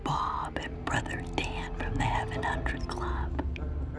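A woman whispering a few words close to another person.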